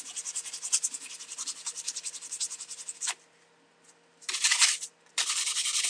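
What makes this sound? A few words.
sandpaper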